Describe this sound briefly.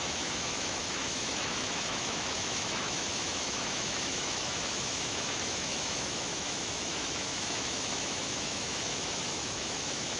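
Steady rush of wind noise over the microphone on a Yamaha R15 V3 sport bike cruising at about 100 km/h in sixth gear.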